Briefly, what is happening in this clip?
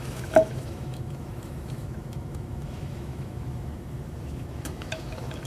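Nylon zip ties being ratcheted tight around wiring inside a coffee grinder's metal housing: short rasping zips.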